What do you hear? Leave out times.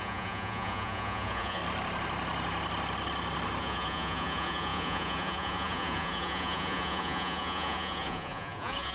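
ACE 550 NG tractor's diesel engine running while it powers a tractor-mounted backhoe digging and dumping soil. The engine note shifts a few times as the digging loads it.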